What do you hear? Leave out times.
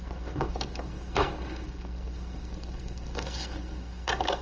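Irregular small clicks and taps of a hand screwdriver and fingers on plastic as small screws are driven into a model plane's plastic landing-gear mount.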